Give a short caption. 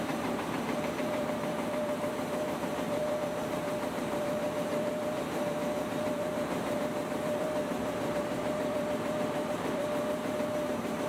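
Pull-up diaper making machine running at production speed, about 403 pieces a minute: a steady, fast, dense mechanical rattle with a constant whine running through it.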